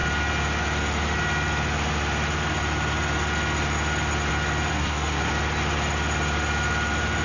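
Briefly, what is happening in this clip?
Ursus tractor's diesel engine running steadily, a deep drone that holds one pitch without revving up or down.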